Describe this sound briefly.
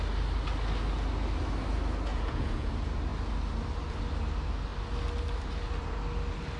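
Road traffic with a motor vehicle's engine running close by: a steady low rumble.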